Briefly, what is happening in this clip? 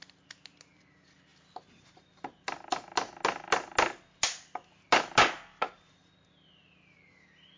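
Shop clatter.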